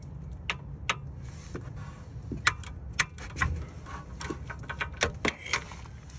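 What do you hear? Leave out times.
Ratchet and socket being worked on a caliper bridge bolt that is very tight and won't break loose: scattered sharp clicks and clinks, some in short runs, over a steady low rumble.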